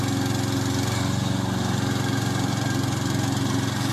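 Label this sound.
lawn mower engine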